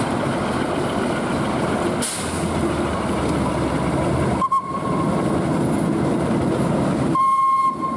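Narrow-gauge diesel locomotive running past on its own, its engine giving a steady low rumble. Near the end a high steady tone comes in over the rumble.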